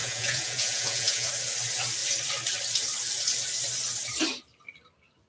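Bathroom tap running into the sink while water is splashed onto the face to wet it for shaving; the water stops about four and a half seconds in.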